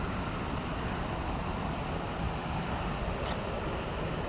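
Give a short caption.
Wind buffeting the camera microphone: a steady rushing noise with a flickering low rumble.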